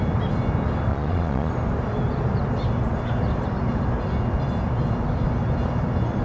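Steady low outdoor background rumble, with a few faint high chirps in the middle.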